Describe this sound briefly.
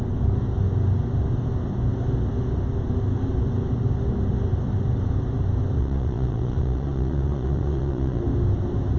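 A steady low rumble of background noise, even and unbroken throughout.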